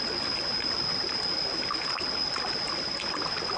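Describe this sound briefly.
Shallow stream running over rocks, with small splashes and wet rubbing as yams are scrubbed by hand in the water.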